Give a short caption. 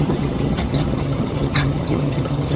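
A person chewing a mouthful of food with lips closed, close to the microphone, with a few sharp wet mouth clicks.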